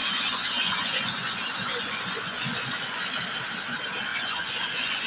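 Steady rush of running water, spouts from pipes splashing and water flowing over stone, easing off slightly.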